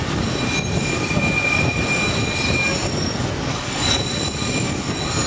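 St. Kitts Scenic Railway narrow-gauge train running, heard from its open upper deck. A steady rumble of wheels on the track carries thin, high-pitched wheel squeals that come and go.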